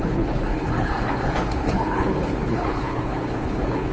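Steady low background rumble and hiss, with a few faint clicks from keys being typed on a computer keyboard.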